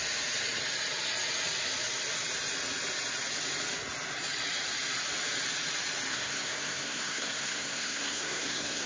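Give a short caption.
Shark vacuum cleaner running, a steady rushing hiss of air sucked through its crevice tool as it is worked along a window sill and track, picking up dust and lint.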